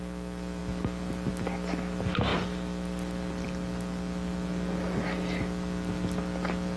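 Steady electrical mains hum, with a faint click about a second in and a sharper knock about two and a half seconds in.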